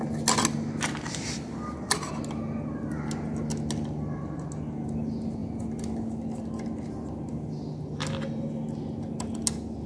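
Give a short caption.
Metal parts of a Juki LK-1903 button sewing machine's button clamp being handled and fitted onto the feed plate, clicking and clinking now and then.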